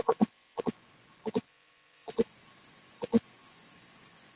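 A computer mouse button clicking five times over about three seconds, each click a quick double tick, over near silence.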